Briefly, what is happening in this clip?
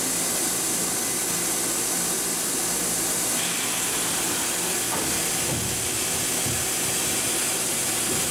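Horizontal machining center running: a steady loud hiss with a low hum underneath.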